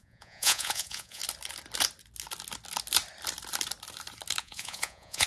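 Foil wrapper of a trading-card pack crinkling and tearing as hands pull it open, an irregular run of sharp crackles that starts about half a second in.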